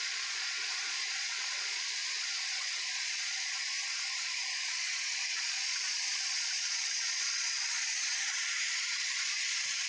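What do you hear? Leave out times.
Steady rushing water spray and hiss from a continuous tunnel sterilizer and cooling section spraying glass jars of peaches on a mesh belt.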